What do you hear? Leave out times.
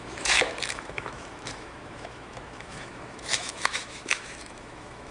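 Kitchen knife cutting through cauliflower stalks on a cutting board as the head is split into florets: irregular crisp cuts and snaps, a few at a time with pauses between.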